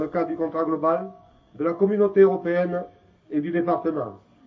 Lussas, Etats Généraux du documentaire 1999, Mayors opening speech
Lussas, France, 15 August 1999, ~21:00